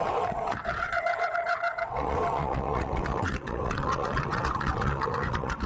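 Wind rushing over the microphone and road noise from a bicycle descent at speed, with a steady buzzing drone on top.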